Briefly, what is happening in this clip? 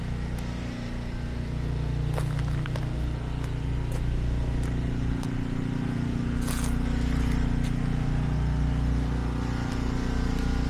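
A steady low engine drone runs throughout, with light footsteps and small scrapes on pavement.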